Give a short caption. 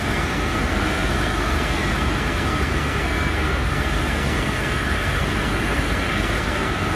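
Thin plastic sheet extrusion line running steadily: a constant deep rumble from its motors and rollers, with several steady whining tones over it.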